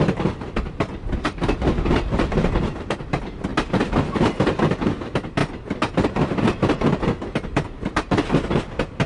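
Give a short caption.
Amtrak Superliner bi-level passenger cars passing close by, their steel wheels clicking rapidly over the rail joints with a steady rumble underneath.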